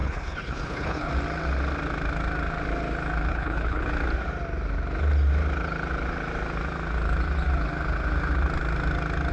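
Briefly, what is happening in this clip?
Racing kart engine heard from on board at speed, its pitch climbing as the throttle opens and dropping away when the driver lifts for corners.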